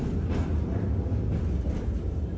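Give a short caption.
An LM-99AVN tram heard from inside the car while running along the track.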